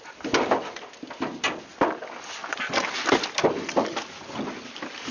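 Irregular knocks, bumps and scrapes of a person squeezing into a cramped compartment, body and boots bumping and rubbing against its walls.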